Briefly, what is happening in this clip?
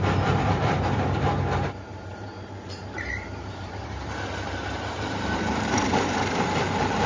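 Metalworking machine in a kick start lever factory.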